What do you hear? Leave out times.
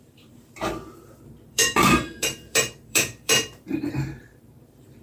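Metal kitchenware clinking against a stainless steel soup pot.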